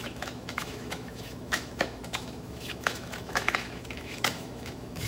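Tarot deck being shuffled in the hands: faint, irregular clicks and rustles of the cards.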